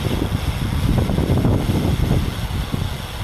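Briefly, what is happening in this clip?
Wind buffeting the microphone of a camera on a bicycle riding at speed, with the rush of tyres on the road.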